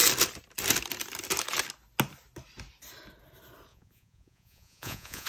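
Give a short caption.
Paper and cellophane packaging bags rustling and crinkling as they are handled and folded, on and off.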